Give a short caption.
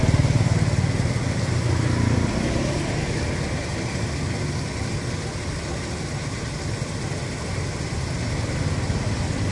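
Rainwater running down a street gutter and pouring through a curb drain grate.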